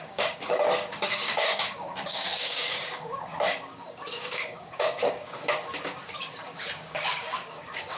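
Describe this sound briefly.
Sharp clicks and knocks of hard material against ceramic tile during tile setting.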